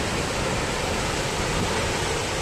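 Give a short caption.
Steady, loud rushing of the Krimml Waterfalls, a large mountain waterfall crashing onto rock.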